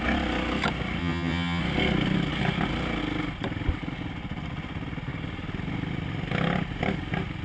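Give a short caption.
Dirt bike engine running under the rider, its revs rising and falling as it climbs a rough trail, with rattling from the bike over the ground and a few sharp knocks.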